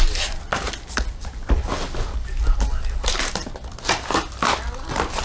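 A foil-wrapped Panini Preferred trading card pack and its cardboard box being handled: the foil crinkles and the box taps and scrapes, a scatter of short sharp clicks and crackles.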